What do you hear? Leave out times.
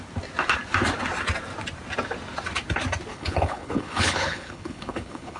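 Plastic of a deflated air mattress rustling and crinkling as it is handled, with scattered clicks and knocks as a car tyre valve is worked into the mattress's inflation port.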